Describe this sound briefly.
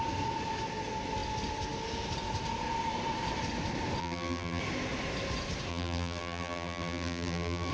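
ЭГ2Тв Ivolga electric multiple unit sounding its horn.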